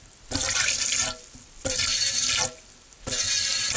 Sound of milking an animal into a small metal pail.